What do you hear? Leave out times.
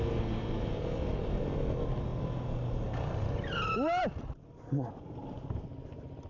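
Motorcycle engine pulling hard and rising in pitch.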